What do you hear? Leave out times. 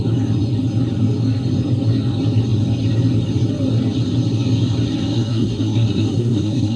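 Steady low hum with a faint hiss, unchanging throughout, with no speech: background noise on a phone call while the line sits silent.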